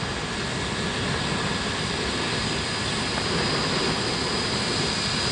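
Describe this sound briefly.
Three Shay geared steam locomotives working a train: a continuous din of exhaust and running gear that grows louder as they draw near and pass.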